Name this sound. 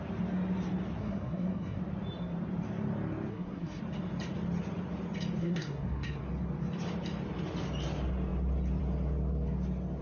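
background hum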